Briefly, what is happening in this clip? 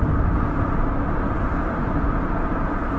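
Toyota Yaris driving along a road: steady tyre and road noise with wind, picked up by a microphone outside the car on its rear hatch.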